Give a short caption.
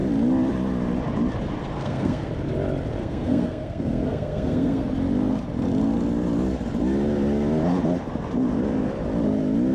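Enduro dirt bike engine revving up and down over and over with repeated blips of throttle.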